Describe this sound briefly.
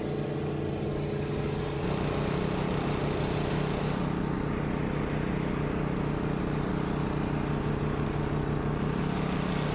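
Engines of a mini skid steer loader and the small Briggs & Stratton-engined rough cut mower on its arms, running steadily together while the mower cuts through tall grass and brush.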